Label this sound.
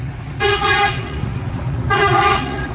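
car horn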